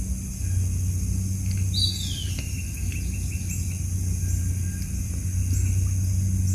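Steady high-pitched insect drone over a constant low hum, with a bird giving one falling whistled call about two seconds in.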